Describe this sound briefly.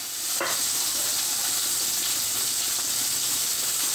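Pork and chicken adobo in soy sauce and vinegar simmering in a wok over a gas flame, a steady sizzling hiss. A few sharp clicks cut through it.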